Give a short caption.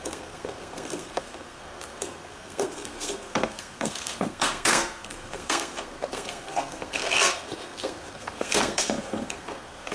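Packaging being handled: scattered clicks and scrapes as a cardboard box is cut and its flap opened.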